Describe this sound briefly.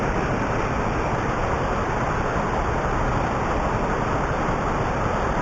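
Steady rush of wind and road noise from a motorcycle riding along, with no sudden events.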